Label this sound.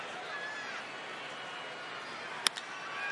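baseball bat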